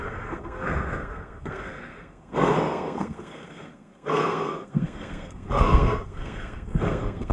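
A mountain biker breathing hard, panting breaths about once a second with a few louder gasps in the middle, over the rumble of the bike rolling on a dirt trail.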